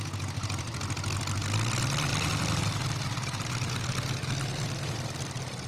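Seven-cylinder 800 cc VM R7-800 radial engine of a giant-scale Stearman PT-17 RC biplane running steadily at low throttle as the plane lands and rolls out. Its pitch rises a little about two seconds in.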